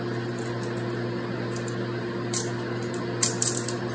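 Garlic cloves being peeled by hand, the papery skin giving a few faint crackles and ticks about two and a half and three and a half seconds in, over a steady low electrical hum.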